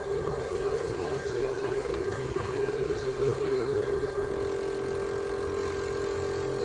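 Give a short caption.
Honda 2 hp air-cooled single-cylinder four-stroke outboard running under load.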